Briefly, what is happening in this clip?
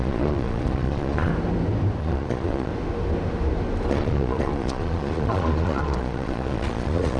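Electric train running, heard from inside the driver's cab: a steady hum of motors and wheels on rail, with a few sharp clicks scattered through it.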